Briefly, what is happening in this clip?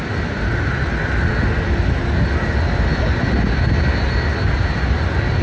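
Boeing 737 jet airliner on final approach with its landing gear down, its engine noise growing steadily louder over a low traffic rumble.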